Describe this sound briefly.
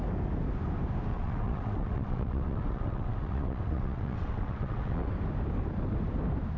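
Steady rush of wind over the microphone of a handlebar-mounted camera on a road bike riding fast, mixed with the noise of car traffic passing in the adjacent lanes.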